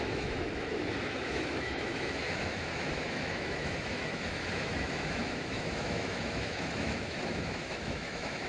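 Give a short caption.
Concrete and masonry of a building section crashing down under a high-reach demolition excavator.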